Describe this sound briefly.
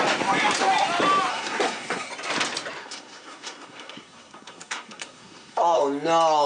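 Open-air electric trolley car rolling along the track.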